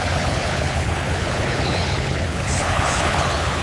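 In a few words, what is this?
sea waves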